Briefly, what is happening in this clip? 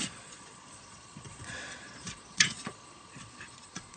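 Screwdriver working loose screws out of a small electric motor's sheet-metal mounting bracket.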